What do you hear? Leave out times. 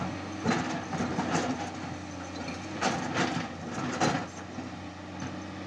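Tata Hitachi 200 Super Plus hydraulic excavator's diesel engine running steadily under digging load.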